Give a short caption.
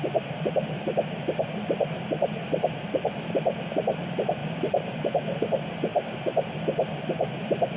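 A 16-week fetus's heartbeat picked up by a handheld pocket fetal doppler and played through its small speaker.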